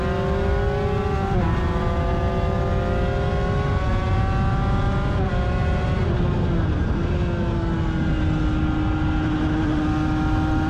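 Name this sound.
motorcycle engine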